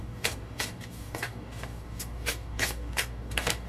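A deck of tarot cards being shuffled by hand, the cards giving a string of sharp snaps, roughly two or three a second and unevenly spaced.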